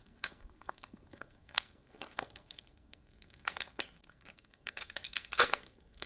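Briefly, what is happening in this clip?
Foil wrapper of a chocolate surprise egg being crinkled and torn open by hand.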